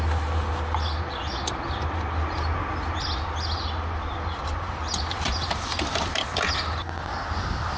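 Handling noise: a few sharp clicks and knocks, the loudest a little past halfway and two more soon after, over a steady low rumble.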